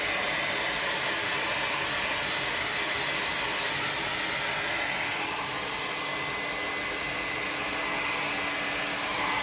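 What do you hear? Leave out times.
Hand-held hair dryer blowing steadily over a wet watercolour painting to dry it, a rush of air with a faint steady whine. It dips slightly in loudness now and then as it is moved about.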